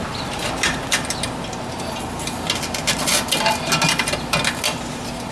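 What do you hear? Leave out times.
Small sharp clicks and taps of a repair clip being worked into a jalousie window's frame by hand.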